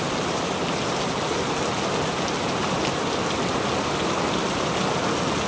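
Steady rain falling, with scattered drops ticking.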